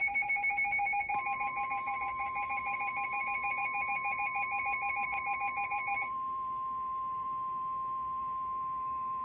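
A NOAA weather alert radio sounding a rapid two-tone warbling alarm. About half a second in it is joined by the steady 1050 Hz NOAA Weather Radio warning tone. The warble stops about five and a half seconds in, leaving the single steady tone, which signals that a warning broadcast is about to follow.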